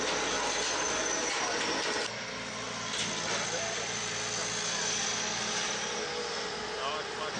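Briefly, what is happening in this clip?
Wheeled excavator diesel engines running, with people talking in the background.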